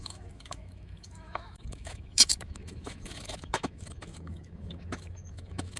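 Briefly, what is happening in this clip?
Cleaver chopping raw chicken on a wooden cutting board: irregular sharp knocks of the blade going through the meat and striking the board, a few of them much louder, over a steady low hum.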